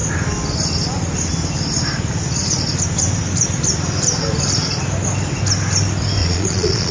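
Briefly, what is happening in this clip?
Insects in grassland.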